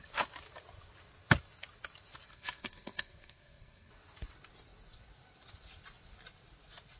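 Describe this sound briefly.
Scattered faint clicks and snaps at an irregular pace, over a faint steady high-pitched hum.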